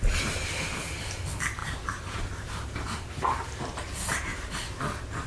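Small snorts and breathing noises from young babies, a few short separate ones, with rustling of handling near the start.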